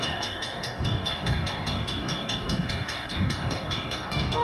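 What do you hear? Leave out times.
Amtrak passenger cars rolling past close by, wheels rumbling on the rails with a steady high-pitched squeal.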